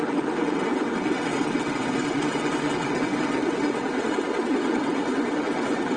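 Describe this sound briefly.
Benchtop drill press running with a steady motor hum while a 10 mm twist drill bores through a 5–6 mm metal plate held in a vise.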